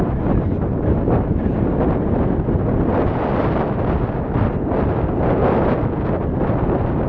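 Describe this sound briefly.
Steady low rumble of a Falcon 9's first stage, its nine Merlin 1D engines still burning, heard from miles away and mixed with wind buffeting the microphone.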